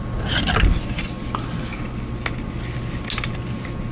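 Trading card in a clear plastic sleeve being handled: a soft rustle with a low bump a little under a second in, then a few light, sharp clicks, the loudest about three seconds in.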